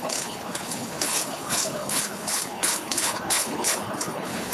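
Hand ratchet loosening a rear brake caliper bolt, swung back and forth in quick strokes with the pawl clicking, about three strokes a second.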